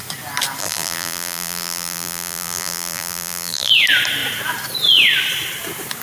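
Two high calls from an animal, each sliding sharply down in pitch, a little over a second apart. They stand out over near silence, with a few faint clicks about half a second in.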